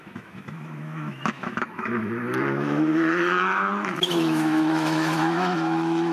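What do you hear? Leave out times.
Skoda Fabia RS Rally2 rally car, with its turbocharged four-cylinder engine, driven hard on a tarmac test stage.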